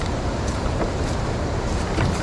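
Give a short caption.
Creek water rushing steadily.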